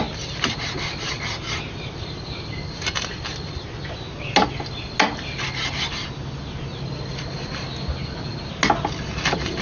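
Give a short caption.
A cleaver chopping a catfish into steaks on a chopping block.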